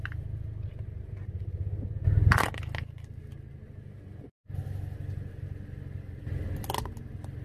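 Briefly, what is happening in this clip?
Car tyre rolling slowly over hard plastic toys, the plastic cracking and snapping loudly several times over a low steady engine rumble. The sound breaks off into short silences between separate crushes.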